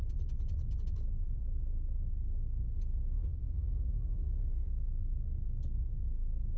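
Steady low rumble of a DAF Euro 5 truck's engine and road noise, heard inside the cab while driving. A quick run of light clicks comes about half a second in, with a couple of single clicks later.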